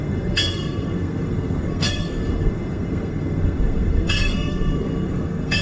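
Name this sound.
metal clink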